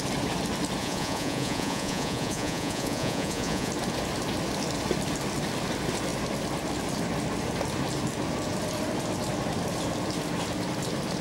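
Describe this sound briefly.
Steady rain falling: an even hiss with many fine ticks of drops.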